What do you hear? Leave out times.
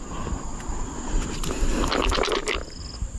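Insects calling.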